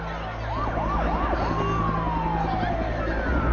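Emergency vehicle siren: a few quick rising-and-falling yelps about half a second in, then a long, slowly falling wail, over a low steady drone.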